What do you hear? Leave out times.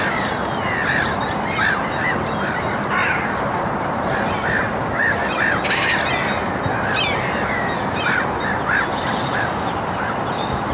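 A flock of birds calling.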